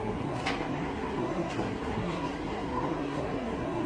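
Stockholm Metro C15 train running through a tunnel, heard from inside the carriage: a loud, steady rumble of wheels on rail with a faint steady whine. A few sharp wheel clicks on the track come about a second and two seconds in.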